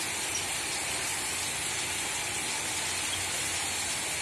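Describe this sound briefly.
Belt-driven lathes running while tools are held against spinning aluminium pots: a loud, steady hiss of metal being worked over a low machine hum.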